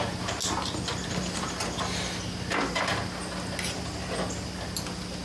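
Small clicks and ticks of wire ring terminals and a metal starter solenoid being handled as it is wired up, a few sharp ones scattered through, over a faint steady hum.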